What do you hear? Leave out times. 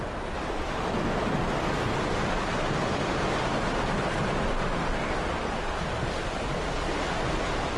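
Sea waves surging and washing in.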